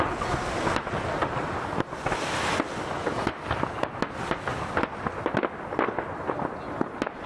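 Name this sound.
fireworks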